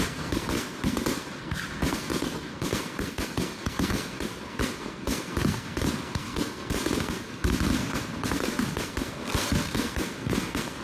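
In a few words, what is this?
fireworks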